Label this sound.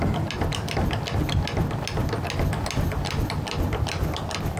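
milling machine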